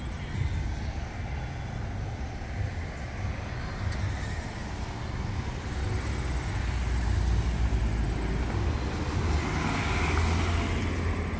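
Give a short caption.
Road traffic with cars driving past.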